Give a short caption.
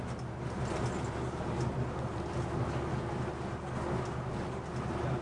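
Vintage bus engine running at a steady pitch, with scattered rattles and clicks.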